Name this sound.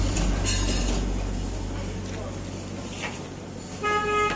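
vehicle horn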